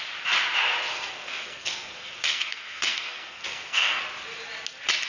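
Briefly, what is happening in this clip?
Paintball markers firing: about ten sharp pops at irregular intervals, some in quick pairs, over a steady hiss.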